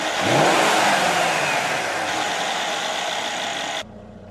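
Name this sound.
car engine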